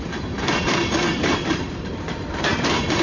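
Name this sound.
freight train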